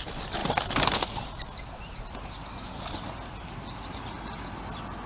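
A flock of jackdaws taking off from a garden feeder, a short loud rush of flapping wings about half a second in. Small songbirds then chirp, with a quick run of high notes near the end.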